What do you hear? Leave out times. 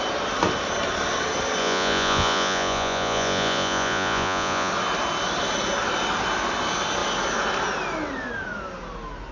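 Hoover FD22G cordless stick vacuum switched on with a click.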